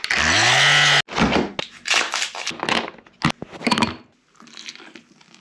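A small handheld electric frother whirs in a glass of coffee for about a second, rising in pitch as it spins up, then cuts off abruptly. It is followed by a series of sharp clinks and knocks of a spoon and glass.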